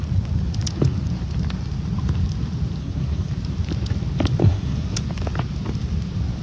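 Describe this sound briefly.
Campfire burning shoes on a shoe rack.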